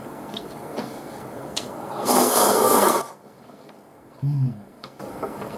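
Tsukemen noodles slurped up from the dipping broth in one loud, noisy slurp lasting about a second, followed by a short low vocal sound and soft clicks of chopsticks and chewing.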